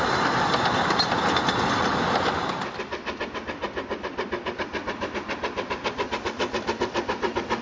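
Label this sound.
steam locomotive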